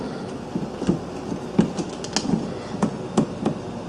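Irregular light clicks and taps, a dozen or so, from fingers handling and pressing a Nest learning thermostat seated on its wall base.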